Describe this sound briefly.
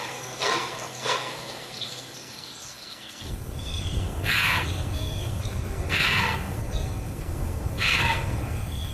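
White-tailed deer giving short breathy chuffs.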